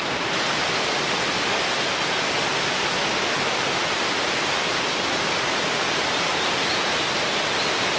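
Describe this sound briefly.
Steady rushing of flowing water, even throughout.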